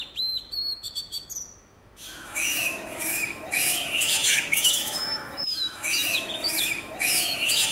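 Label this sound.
birds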